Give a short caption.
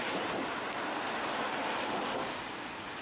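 Rain and water dripping off a steel bridge girder.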